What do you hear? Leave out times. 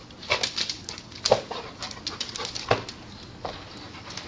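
Two dogs play-fighting: paws scrabbling and bodies bumping in irregular scuffles, with panting between them.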